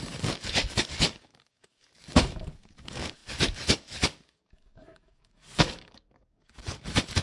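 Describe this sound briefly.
A paper bag of nuts being handled: the paper crinkles and rustles, with the nuts knocking inside.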